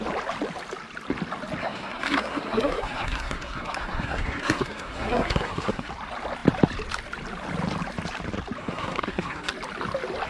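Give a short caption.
Kayak paddle strokes through calm water: the blades dipping and pulling, with irregular drips and small splashes.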